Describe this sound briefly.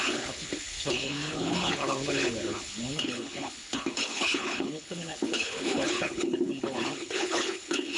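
Mutton rib pieces sizzling as they fry in a pan and are stirred, with scraping and frequent clicks against the pan.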